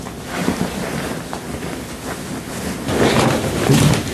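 Bedding rustling as a duvet is moved about on a bed, growing louder and ending in a short, louder burst about four seconds in as the covers are thrown off.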